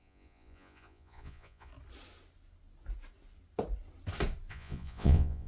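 A few faint clicks and rustles, then several sharp knocks and one heavy thump a little past four and a half seconds in: handling and movement noise in a small room.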